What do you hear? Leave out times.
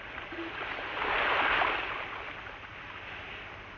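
Surf breaking on a sandy beach.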